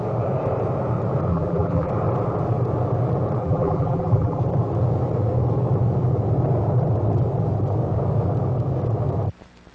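Polaris missile's solid-fuel rocket motor rumbling steadily as the missile climbs after launch, growing slightly louder, then cutting off suddenly near the end.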